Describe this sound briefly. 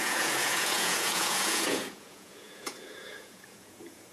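Model railway locomotive running past close by.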